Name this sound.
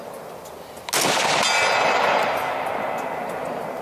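rifle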